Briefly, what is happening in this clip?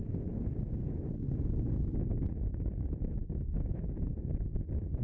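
Motorcycle engine running while riding, together with wind and road noise.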